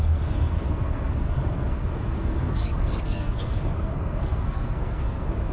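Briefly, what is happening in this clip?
City street traffic: a steady low rumble of passing vehicles.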